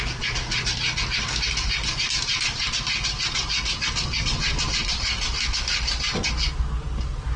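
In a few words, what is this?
spoon stirring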